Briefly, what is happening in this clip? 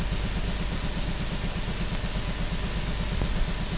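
Steady electrical buzzing hum with hiss, unchanging throughout, with a thin steady tone above it. This is noise on the audio track of a tape transfer, with no program sound over the title cards.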